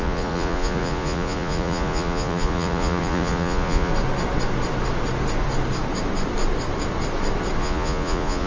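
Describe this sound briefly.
Graphite pencil scratching across drawing paper in repeated shading strokes, rising and falling in loudness with each stroke.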